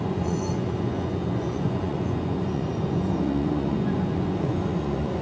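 Steady low rumbling background noise with no breaks.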